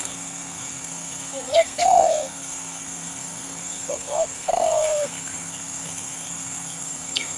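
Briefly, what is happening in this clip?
Spotted dove (tekukur) cooing.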